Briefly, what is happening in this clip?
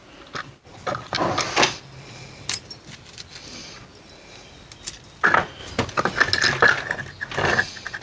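Small metal and plastic parts of a scale-model tractor, and tools, clicking and clinking against each other and the wooden workbench as a gear shaft is fitted into the chassis.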